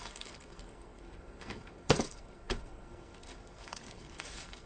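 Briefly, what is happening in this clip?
Plastic packaging crinkling and rustling as it is handled.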